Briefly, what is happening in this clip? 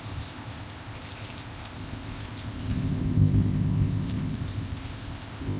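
Rain falling steadily with thunder rumbling low.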